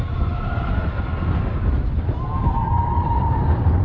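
Big Thunder Mountain Railroad mine-train roller coaster running along its track, a loud steady rumble of the cars and wheels. A drawn-out high tone rides over it from about two seconds in to near the end.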